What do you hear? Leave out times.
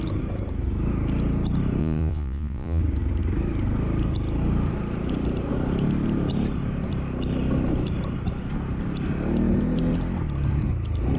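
Motorcycle engine running at low speed over a rough, rocky dirt trail.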